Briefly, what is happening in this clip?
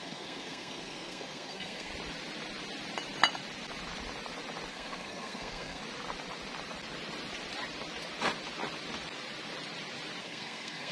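Aluminium cooking pot clinking as it is handled.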